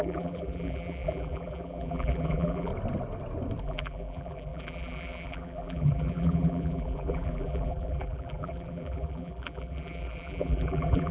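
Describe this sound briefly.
Scuba diver breathing underwater through a regulator.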